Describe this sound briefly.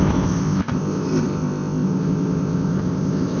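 Indian Railways express train running at speed, heard from the open door of a coach: wheels clattering over the rails.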